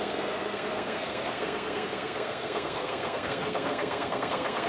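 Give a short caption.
Railway ballast hopper wagons rolling slowly past on the track. Their wheels on the rails give a steady rushing noise.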